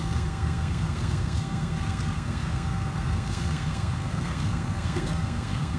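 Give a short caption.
Commercial kitchen background noise: a steady low machine drone with a faint thin whine, broken by occasional short clinks and clatters of utensils and cookware.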